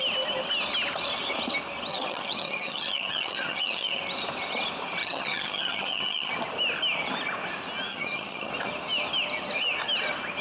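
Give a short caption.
African wild dogs giving their high, bird-like twittering calls over a kill: many short quick chirps in rapid series, with a few soft clicks among them.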